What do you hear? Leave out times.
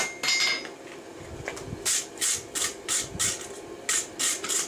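Hand hammer striking a white-hot bundle of three railroad spikes on a Peddinghaus anvil, forge-welding them together.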